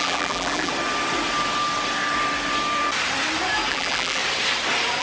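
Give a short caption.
Dog grooming blower running.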